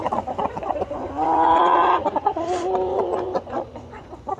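Chickens clucking, with one bird giving a long, drawn-out call in two parts from about one and a half seconds in until past three and a half seconds.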